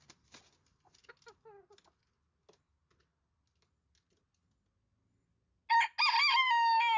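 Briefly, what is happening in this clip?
Antwerp bearded bantam (Barbu d'Anvers) rooster crowing.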